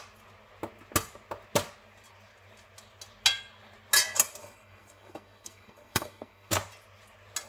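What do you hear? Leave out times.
Unboxing handling noise: soft rustling of cardboard and paper cards.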